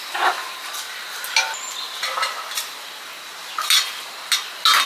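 Kitchen pot and utensils clinking and scraping: scattered light clicks, then a louder run of clatters near the end.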